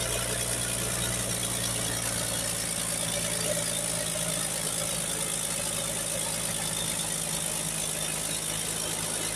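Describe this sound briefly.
Caterpillar D6D bulldozer's diesel engine running steadily as the dozer pushes wet clay.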